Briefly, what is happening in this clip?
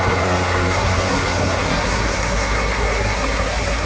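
Slow-moving train passing close by: Caltrain's F40PH diesel-electric locomotive towing a bilevel cab car and a new Stadler electric train set, with the engine running and steel wheels rolling on the rails.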